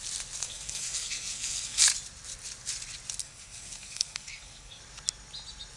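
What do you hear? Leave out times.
Crackling rustle of grass and dry twigs as a kitten paws and noses about in the undergrowth.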